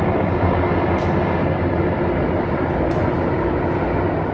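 A formation of military helicopters flying low overhead: a loud, steady rotor and engine rumble.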